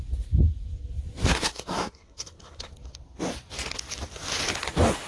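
Pot-bellied pig nosing around a phone lying in the grass: irregular knocks and bumps against the phone, with rustling and tearing of grass between them.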